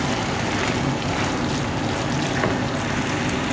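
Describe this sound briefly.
Wooden spatula and fork tossing pasta in a frying pan, with a few sharp knocks against the pan over a steady hiss and low hum.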